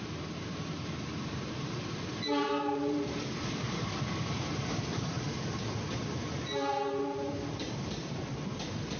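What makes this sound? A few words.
train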